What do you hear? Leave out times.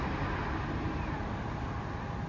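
Steady low rumble of distant road traffic.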